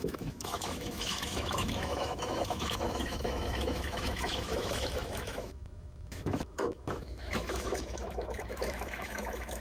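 Distilled water pouring from a plastic jug into the fill port of a laser's industrial water chiller, a steady trickling flow that breaks off briefly about five and a half seconds in. A sharp click sounds just after the start.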